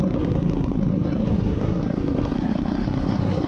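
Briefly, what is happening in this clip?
Rental go-kart engine heard from onboard the kart, running hard and rising and falling in pitch as the throttle opens on the straights and lifts into the corners, several times over.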